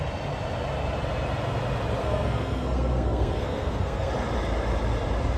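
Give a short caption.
Heavy semi-trailer truck driving past on the highway.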